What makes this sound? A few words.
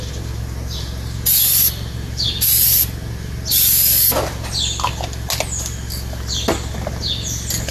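spray paint can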